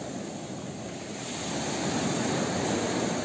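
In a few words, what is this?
surf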